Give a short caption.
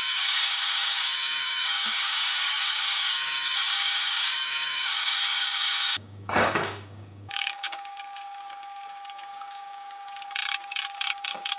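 Shaper Origin handheld CNC router running and cutting into oak.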